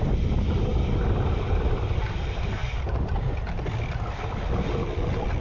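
Cyclocross bike being raced over rough ground: a steady rumble of wind buffeting the microphone, with continuous rattling from the bike's chain and frame.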